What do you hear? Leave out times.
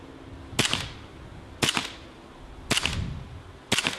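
Black Ops 1911 full-metal CO2 BB pistol firing a whole magazine.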